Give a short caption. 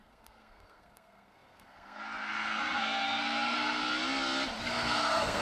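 Rally cars passing one after another at full throttle on a snow stage, their engines revving hard with gear changes audible as pitch steps.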